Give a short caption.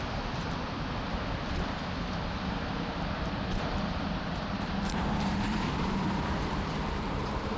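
Handling noise from a small camera held in the hand: a steady low rumble with scattered clicks and knocks.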